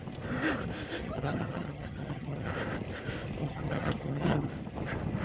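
Wind buffeting the microphone of a cyclist's camera during a hard, steep uphill effort, with the rider's heavy breathing coming in irregular gasps.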